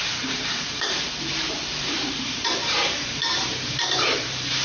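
Glass noodles and vegetables stir-frying in a pan, sizzling steadily as they are stirred, with a few short sharp clicks.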